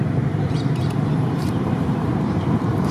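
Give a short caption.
Steady rumbling background noise with a few faint, short clicks scattered through it.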